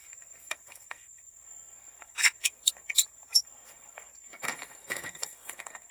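Scattered clicks and knocks of a telescoping grade rod and its laser receiver being handled and adjusted, with a cluster of sharp clicks and a few short high chirps in the middle and more knocks near the end, over a faint steady high tone.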